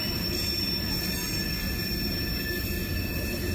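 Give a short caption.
Freight cars of a CSX train (covered hoppers and tank cars) rolling past, wheels rumbling on the rail with flange squeal in several steady high tones.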